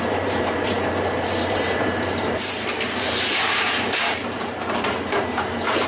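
Paper towel wiping down a plastic cutting board: a series of rubbing swishes with a few light knocks, the longest and loudest swish about three and a half seconds in.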